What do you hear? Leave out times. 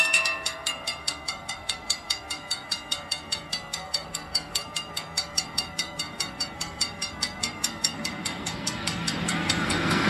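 Dutch level-crossing warning bells start ringing with rapid, evenly repeated metallic strokes.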